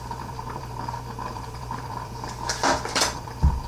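Tarot cards being handled as a card is taken from the deck: two or three sharp card clicks about three seconds in, then a soft low thump, over a faint steady hum.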